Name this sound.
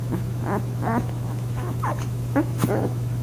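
puppy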